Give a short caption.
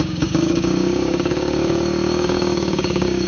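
Vintage motorcycle engine idling with an even, rapid beat.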